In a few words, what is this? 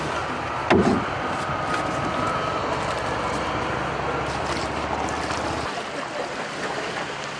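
crowd ambience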